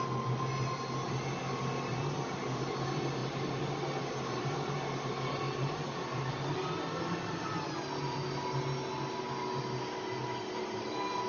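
Tour boat's engine running steadily under way on the river, a low drone with a faint higher whine over it. The sound drops out for an instant just after the start.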